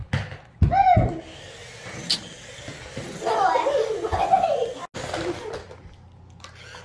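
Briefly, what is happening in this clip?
Young children's voices: short exclamations and giggles.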